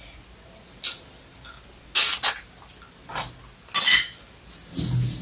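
Cracked crab claw shells handled and picked apart by hand: about five sharp clicks and crackles of shell, the loudest about three and a half seconds in, then a duller, lower rustle near the end.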